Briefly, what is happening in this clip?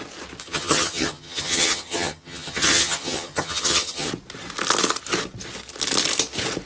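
Fluffy white slime squeezed and pulled apart by hand, giving dense waves of crackling and tearing sounds as it is worked.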